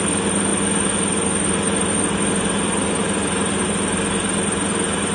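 Three-phase slip-ring induction motor running steadily at about 1300 rpm with part of its rotor resistance cut out, a steady hum and whir, its shaft touched by the tip of a contact tachometer.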